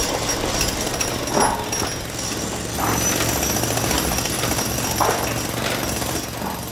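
A jackhammer hammering steadily into rock and earth, a continuous rapid rattle, with a few louder knocks about one and a half, two and a half and five seconds in.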